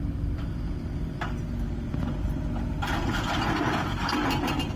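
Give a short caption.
Mini excavator's diesel engine running steadily at a distance.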